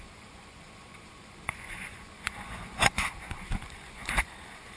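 Water lapping against the side of a small boat on calm water, with a few sharp knocks and splashes against the hull starting a little under two seconds in.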